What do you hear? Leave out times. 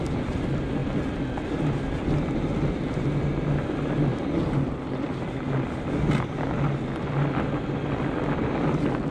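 Fat-tire e-bike riding on snow on studded 45North tires, with wind buffeting the microphone over a steady low hum from the bike.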